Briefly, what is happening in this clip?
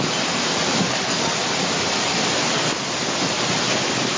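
Steady, loud rushing hiss of a packing plant floor: water spray nozzles showering hot-filled tomato-paste bags in a cooling tunnel, with packing machinery running and faint high whines now and then.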